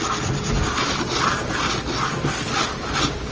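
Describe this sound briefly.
Toothbrush scrubbing a keyboard circuit board wet with isopropyl alcohol, cleaning the traces.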